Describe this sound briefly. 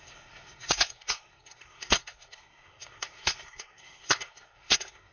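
Sharp, irregular clacks of a rifle drill team handling their rifles: gloved hands slapping the rifles and rifle butts striking concrete.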